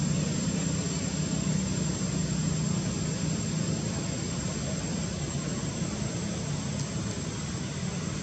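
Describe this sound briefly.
Steady low engine rumble, like a distant aircraft or road traffic, slowly fading over the stretch.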